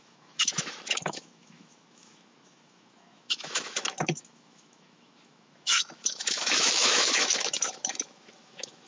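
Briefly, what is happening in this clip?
Lawn sprinkler spray sweeping over the grass near the microphone.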